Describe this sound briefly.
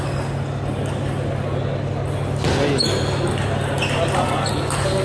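Table tennis balls clicking off tables and paddles in a large, echoing sports hall, in scattered single hits rather than a steady rally, over a constant low hum and bursts of voices.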